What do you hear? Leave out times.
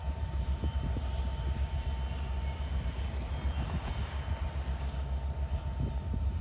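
Canadian National SD70M-2 diesel-electric locomotive's EMD 710 two-stroke prime mover running just after startup: a deep, steady rumble with a steady whine above it.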